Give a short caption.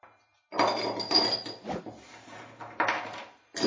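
Slotted black knife-handle discs dropped by hand into a small glass jar, clinking and clattering against the glass and each other.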